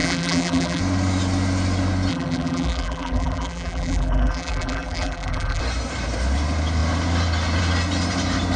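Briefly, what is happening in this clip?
Komatsu D68E bulldozer's diesel engine working under load, its low note dropping out and changing pitch several times as the load shifts.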